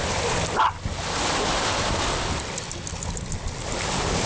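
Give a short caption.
Small lake waves washing up on a pebbly shore, with a small dog barking sharply again and again at the breaking waves.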